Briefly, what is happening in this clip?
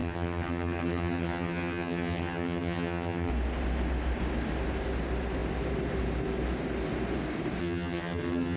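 Class 57 diesel locomotives with a rake of coaches passing through.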